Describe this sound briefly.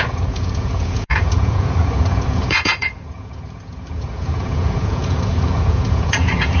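A metal spoon clinks and scrapes against a small ceramic bowl while a sauce is stirred.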